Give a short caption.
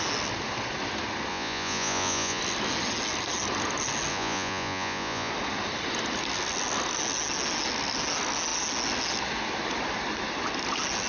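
A large rainbow trout being played on lure tackle.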